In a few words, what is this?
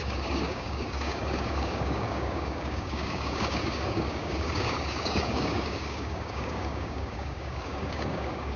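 sea waves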